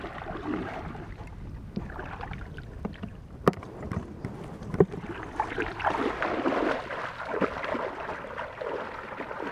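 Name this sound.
water splashing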